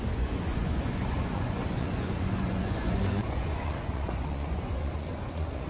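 City street ambience: a steady low traffic rumble, with a vehicle engine humming close by that stops a little past halfway through.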